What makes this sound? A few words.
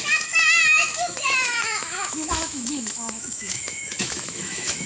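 child voice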